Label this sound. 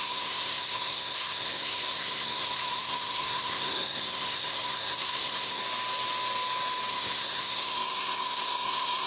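paint sprayer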